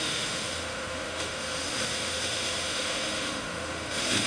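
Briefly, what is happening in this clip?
Wood lathe running with a steady motor hum while a lathe knife fitted with a bolted-on carbide radius cutter shears a spinning wooden spindle. The cutting makes a hissing scrape that comes and goes with each pass.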